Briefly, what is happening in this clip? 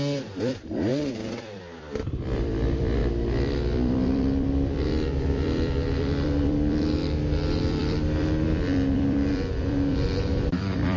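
Off-road dirt bike engines revving and running under throttle, the pitch rising and falling as the riders work the throttle over several short clips.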